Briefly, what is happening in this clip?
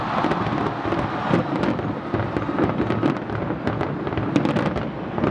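Fireworks display going off in a dense, continuous barrage of rapid overlapping bangs and crackles.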